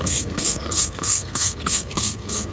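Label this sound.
spray bottle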